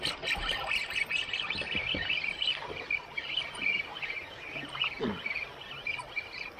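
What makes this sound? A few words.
water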